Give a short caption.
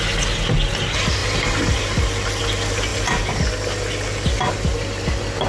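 Beef and vegetable stir-fry sizzling in its thick sauce as a wooden spatula stirs it around the pan. There are scattered sharp clacks of the spatula against the pan.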